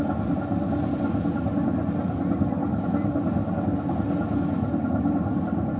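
Car ferry's engines droning steadily under way: an even low hum with several held tones, with wind on the microphone.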